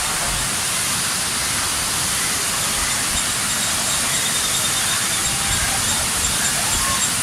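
Steady rushing of a broad waterfall, Thirparappu Falls, an even hiss that holds level throughout.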